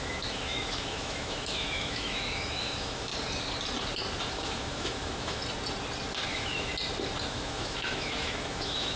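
Close-up mouth sounds of a person chewing a mouthful of pie: small wet clicks and squeaky smacks, with a few sharper smacks in the second half.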